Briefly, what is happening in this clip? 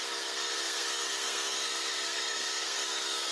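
Pressure washer running steadily, its motor whining with a constant tone while a foam cannon hisses out soap foam onto a car.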